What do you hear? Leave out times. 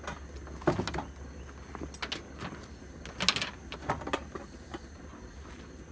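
Canvas bags and a cloth pouch being rustled and unpacked by hand, with scattered irregular clicks and knocks.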